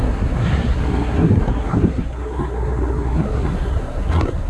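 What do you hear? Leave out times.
Wind rumbling on the camera microphone, mixed with road traffic noise and a passing vehicle's hum.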